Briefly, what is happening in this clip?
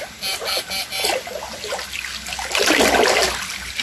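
Shallow river water splashing and trickling around a wading man and his electrode poles.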